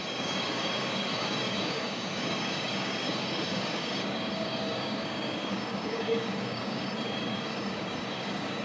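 Steady drone of workshop machinery with several thin, high whining tones over it, fading up at the start, with one brief louder blip about two-thirds of the way through.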